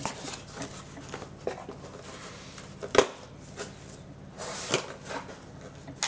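Corrugated cardboard shipping box being handled and opened by hand: flaps scraping and rustling, with scattered light taps and one sharp knock about three seconds in.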